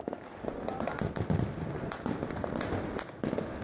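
Many fireworks and firecrackers going off together: a dense, continuous crackle with frequent sharp bangs scattered through it, building up over the first second.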